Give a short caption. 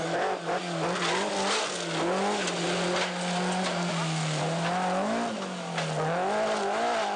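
BMW M3 rally car's four-cylinder engine revving hard, its pitch rising and falling again and again through gear changes and throttle lifts.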